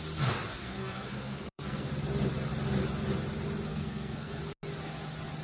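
Small electric propeller motors on a variable-pitch rotor pendulum rig running with a steady whirring hum and airy hiss. There is one brief knock about half a second in, and the sound drops out twice for a moment.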